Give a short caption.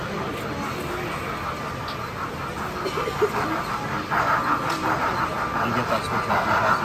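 A motorised LEGO train running: a whirring motor and gears with wheels clicking over plastic track and switches.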